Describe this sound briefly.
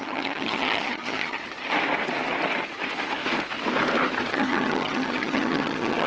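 Mountain bike riding down a rough, stony trail: continuous crunching and rattling of tyres over loose rock and gravel, with the bike clattering over the bumps.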